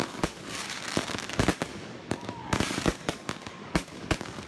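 Aerial fireworks bursting in rapid succession: many sharp bangs at irregular intervals, with crackling in between.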